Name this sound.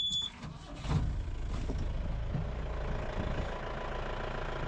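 jeep engine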